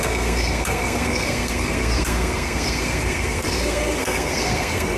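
Hyundai i10 being cranked without starting: sharp metallic clicks from the engine bay roughly every one to two seconds, over a low steady hum. This is the 'tak tak' metallic noise of the no-start fault, which the mechanic puts down to either the starter motor or the battery.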